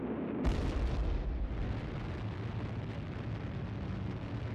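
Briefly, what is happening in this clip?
Volcanic eruption.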